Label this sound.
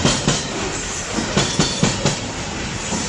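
freight train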